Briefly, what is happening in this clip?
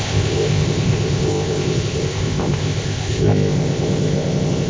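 A motorboat's engine running steadily under way, a constant low hum with wind and water hiss.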